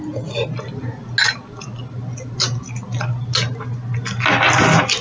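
Someone eating a salad of leafy greens: a few sharp, separate clicks and a short noisy burst about four and a half seconds in, over a faint steady low hum.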